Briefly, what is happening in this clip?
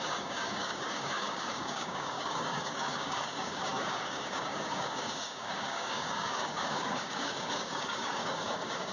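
Pressure washer running steadily: the hiss of its high-pressure water jet spraying onto a motorcycle, over the hum of its pump motor.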